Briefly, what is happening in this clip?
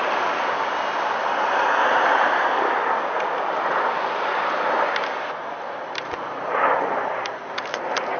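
Eurocopter EC135 helicopter passing low overhead.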